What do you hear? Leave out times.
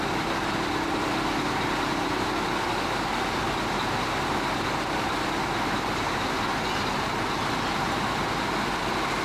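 Steady engine rumble of large diesel intercity coaches running and moving slowly at close range.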